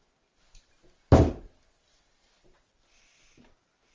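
A glass bottle set down hard on a table: one loud thud about one and a half seconds in. Soft breathy hisses follow twice near the end.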